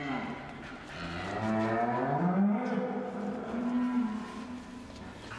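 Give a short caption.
Limousin cattle mooing: two long moos, the first rising and falling.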